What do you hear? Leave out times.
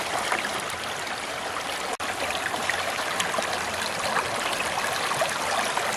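Shallow stream running over pebbles and rocks: a steady rush and trickle of flowing water.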